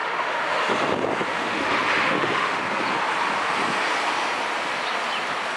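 Wind buffeting the microphone over a steady outdoor rushing noise, with a few faint high chirps.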